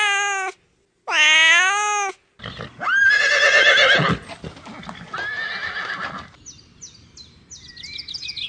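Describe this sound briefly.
A series of animal calls.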